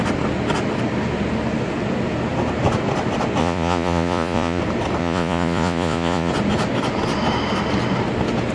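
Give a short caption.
A coin scraping the coating off a lottery scratch-off ticket: quick, continuous back-and-forth scratching strokes.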